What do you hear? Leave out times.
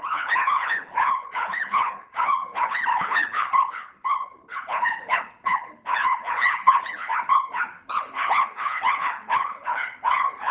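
Several small dogs barking and yipping excitedly in a rapid, overlapping chorus with no pause, greeting their owner as he comes home.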